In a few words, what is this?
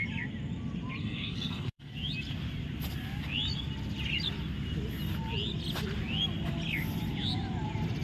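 birds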